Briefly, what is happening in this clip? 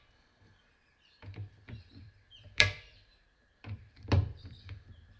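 Torque-limiting screwdriver tightening scope-ring screws to 15 inch-pounds, clicking as its clutch breaks over on each screw in turn.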